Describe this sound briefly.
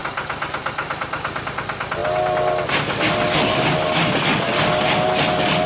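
Small engine chugging steadily.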